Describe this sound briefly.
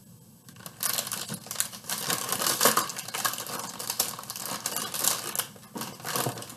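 Plastic packaging crinkling and rustling as it is handled, in dense irregular crackles with a few brief pauses.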